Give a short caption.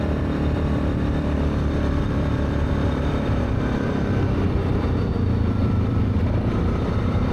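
ATV engine running steadily at cruising speed on a gravel road.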